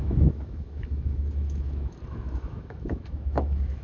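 Keys jingling in hand while walking, with a few sharp clicks and a steady low rumble on the microphone.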